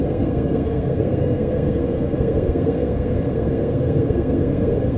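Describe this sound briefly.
Steady rumble of a U-2 reconnaissance plane in flight, heard from inside the cockpit: its F118 turbofan engine and the airflow over the canopy.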